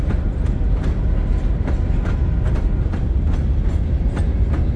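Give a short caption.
Freight train hopper cars rolling past: a steady low rumble of steel wheels on rail, with a fast run of clicks as the wheels cross rail joints.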